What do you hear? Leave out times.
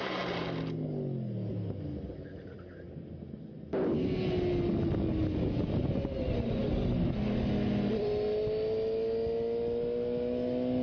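Yamaha sportbike engine running at high revs at speed.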